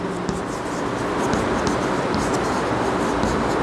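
Chalk writing on a chalkboard: an irregular run of short scratching strokes as a line of words is written out.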